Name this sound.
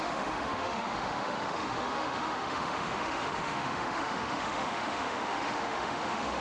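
traffic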